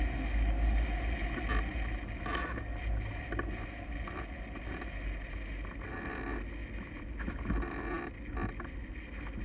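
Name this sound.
wind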